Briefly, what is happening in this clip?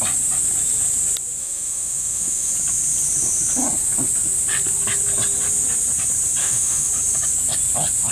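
A Shiba Inu and a slender grey sighthound play-fighting, with short, scattered dog vocalisations and scuffling over a steady high hiss.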